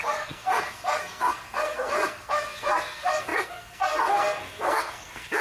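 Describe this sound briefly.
German Shepherd barking rapidly and without pause, a long run of repeated barks: the alert barking of a protection-trained guard dog in bark-and-hold work.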